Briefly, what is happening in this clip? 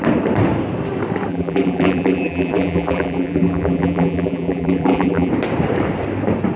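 Aerial fireworks going off: an irregular series of sharp bangs, at times several close together.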